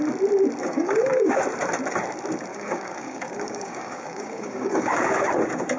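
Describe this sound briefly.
Racing pigeon cooing in a loft.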